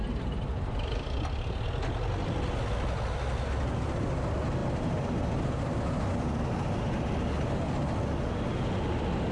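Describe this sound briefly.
Massey Ferguson 86 combine harvester running steadily under the operator, its engine and threshing machinery going at a constant loud level as it works into the wheat.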